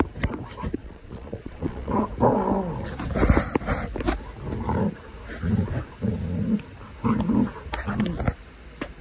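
Two dogs play-wrestling, growling in repeated short bursts with scattered sharp clicks.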